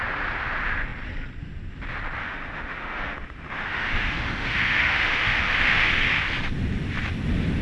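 Snowboard sliding fast over packed snow, its edge scraping in several long swells as the rider turns, with a low wind rumble on the microphone.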